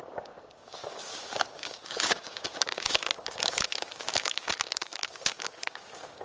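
Plastic wrapping crinkling and tearing as a boxed fireworks assortment is opened, a dense run of crackles starting about a second in.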